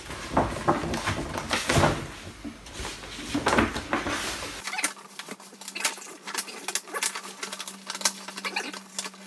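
A paper gift bag rustling and crinkling as it is handled and opened, in quick irregular crackles.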